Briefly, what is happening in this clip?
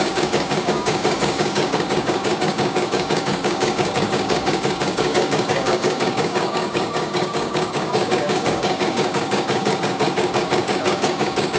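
CNY E900 computerized embroidery machine stitching a design: a fast, steady run of needle strokes over the hum of its motor.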